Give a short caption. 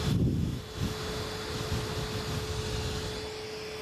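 Milwaukee M18 FUEL PACKOUT 2.5-gallon cordless wet/dry vacuum running as a blower, with the hose on its exhaust port: a steady rush of air over a constant motor whine. Irregular low rumbles come from the air stream sweeping across the microphone.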